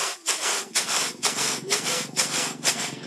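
Grain being winnowed in a flat woven basket tray: a rhythmic rasping swish about twice a second as the grain is tossed and slides across the weave, stopping a little after two and a half seconds in. A voice calls out near the end.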